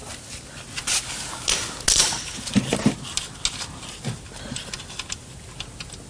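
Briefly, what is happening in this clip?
A few sharp metallic clicks and taps.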